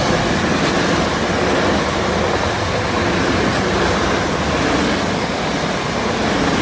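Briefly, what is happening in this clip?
A South Western Railway Class 450 Desiro electric multiple unit running past along the platform.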